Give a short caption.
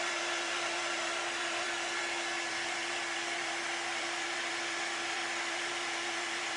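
Handheld craft heat tool running steadily, its fan blowing hot air with an even whir and a steady hum, drying wet ink paste on a glass.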